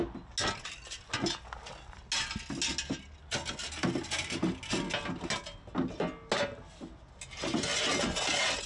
Sound effects > Objects / House appliances
Tool Sounds
Me putting my hans on some gardening tools.